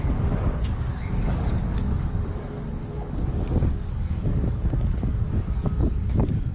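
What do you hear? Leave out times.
Wind buffeting the microphone: a steady, rough low rumble with faint voices in the background.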